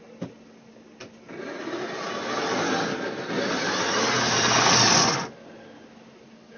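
Model railway diesel locomotive, a Class 37, running along the track: its electric motor whirring and its wheels rumbling on the rails, growing louder as it comes close and cutting off suddenly just before the end. A couple of faint clicks come before it.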